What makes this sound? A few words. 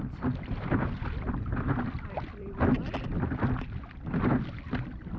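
paddle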